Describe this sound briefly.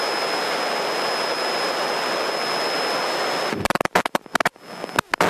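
Steady rushing cabin noise of a single-engine propeller airplane in flight, with a thin steady high whine.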